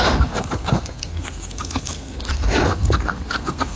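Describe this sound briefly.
Silkie guinea pig chewing dandelion leaves: a faint, rapid run of small crunches and tearing sounds as it bites and grinds the greens.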